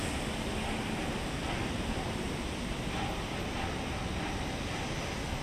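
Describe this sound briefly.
Road traffic on a multi-lane road: a steady wash of tyre and engine noise.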